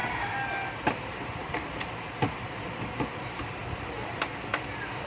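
A few light, irregular clicks and ticks of a screwdriver and screws on the plastic back cover of an LCD TV as the cover screws are taken out.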